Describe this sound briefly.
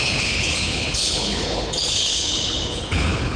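Basketball bouncing on a gym court during play, with the general noise of a game around it.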